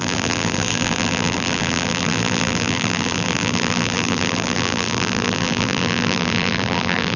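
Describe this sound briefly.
Diesel engine of a Volvo coach with a Marcopolo body, running steadily at low revs as the bus moves off slowly: a loud, even low hum.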